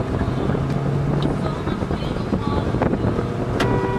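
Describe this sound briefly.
Steady road and wind noise inside a moving car on a highway.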